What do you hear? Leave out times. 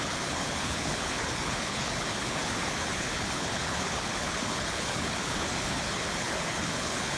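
Waterfall pouring down a rock face into a plunge pool: a steady, unbroken rush of falling water.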